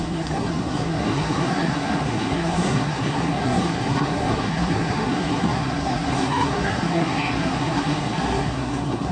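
Steady cabin drone of a Boeing 777-300ER taxiing, its GE90 engines at low taxi thrust heard through the fuselage, with a faint rising whistle partway through.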